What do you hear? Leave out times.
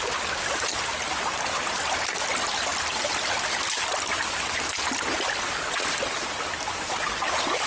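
A small muddy stream running and trickling over its bed, with frequent short clicks and splashes over it.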